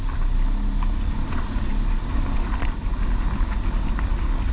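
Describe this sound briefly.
Polaris RZR XP 1000 side-by-side's parallel-twin engine running steadily while driving over a rough dirt trail, with a continuous deep rumble and a few short knocks.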